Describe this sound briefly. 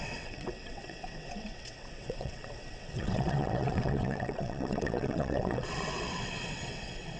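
Scuba diver breathing through a regulator underwater.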